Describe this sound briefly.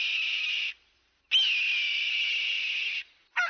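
A run of bird calls. First come two fast chattering series of rapid pulses.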